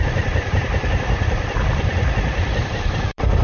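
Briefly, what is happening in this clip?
Motorcycle engine idling, a steady low rumble.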